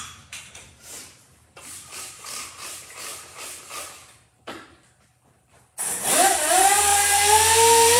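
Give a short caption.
Small air-powered orbital sander with a 3000-grit disc sanding the clear coat of a repainted car fender. After some clicks and handling knocks.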